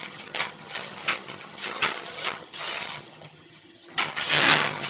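Corrugated metal roofing sheet scraping and rattling as it is lifted off the wire mesh of a charcoal fish-drying grill: a string of short scrapes, then a louder, longer rasp about four seconds in.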